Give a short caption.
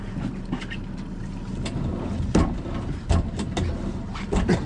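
Honda outboard motor running at idle with a steady low hum, broken by scattered sharp knocks and clicks.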